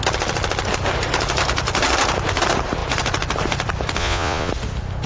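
C7 rifles (5.56 mm) firing on full automatic, a run of rapid bursts that stops near the end.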